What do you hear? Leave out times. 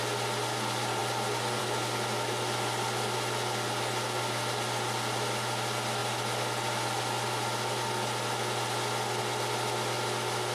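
Gear-head metal lathe switched on and running at a steady spindle speed, with a loud, even motor-and-gearbox hum and whine. It starts abruptly just after the opening and keeps an unchanging pitch.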